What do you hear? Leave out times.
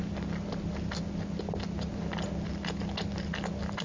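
Close-up mouth sounds of someone biting and chewing a soft chocolate-coated zang zang bao ('dirty bun'), with many small, irregular wet clicks and crackles. A steady low hum runs underneath.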